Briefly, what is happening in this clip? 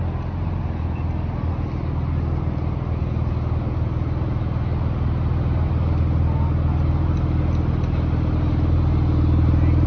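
Porsche 911 Turbo S twin-turbocharged flat-six engine running as the car rolls past at low speed.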